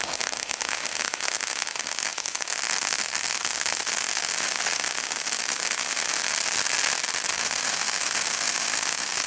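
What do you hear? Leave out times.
Triple firework fountain burning: a loud, steady hiss full of fine crackle starts suddenly.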